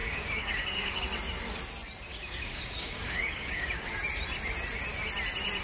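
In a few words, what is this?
cricket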